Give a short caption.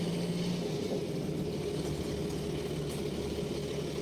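The Mercedes OM447h six-cylinder diesel engine of a 1994 Mercedes O405N city bus, heard from inside the passenger cabin, running steadily while the bus is under way. Its low engine note swells and eases several times.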